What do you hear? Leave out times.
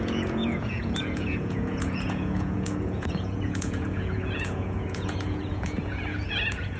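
Birds chirping on and off.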